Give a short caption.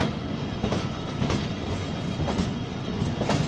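A train running at speed, heard from aboard, its wheels clattering over the rail joints in a rapid, uneven run of clicks over a steady low rumble.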